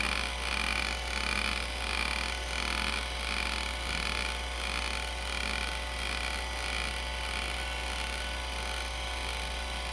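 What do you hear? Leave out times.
Seagate ST3211A 210 MB IDE hard drive (a relabelled Conner CFS210A), its spindle running with a steady hum while the head actuator seeks in hdmotion's sweep patterns.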